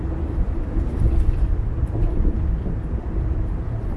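A car being driven on the road: a steady low rumble of tyres and engine, with a faint steady hum above it.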